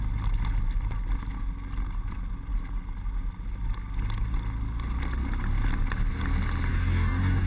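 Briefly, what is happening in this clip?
Honda Dax 70cc's small single-cylinder four-stroke engine running steadily as the minibike rides along.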